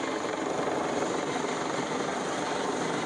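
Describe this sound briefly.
Helicopter flying low overhead: a loud, steady rotor and engine noise.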